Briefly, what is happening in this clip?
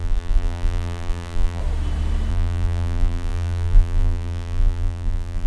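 Cabin noise inside a Toyota HiAce Commuter van driving slowly through town: a steady low engine and road rumble.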